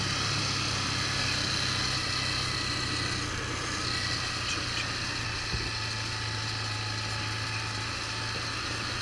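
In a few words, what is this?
ATV engine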